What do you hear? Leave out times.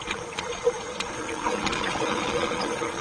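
Underwater ambience: scattered sharp clicks and crackles over a faint steady hum.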